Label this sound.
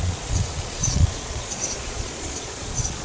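thrush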